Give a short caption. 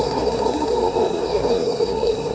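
A mastiff howling.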